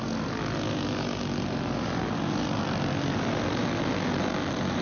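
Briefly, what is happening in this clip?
Several racing go-kart engines running together at speed: a steady, loud buzz whose pitch keeps rising and falling as the karts pass and come on and off the throttle.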